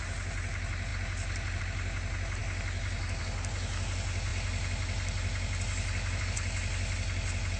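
Pickup truck engine idling: a steady low rumble that grows slightly louder.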